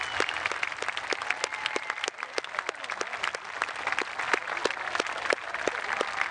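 Large outdoor crowd applauding, dense irregular clapping with a few voices calling out over it.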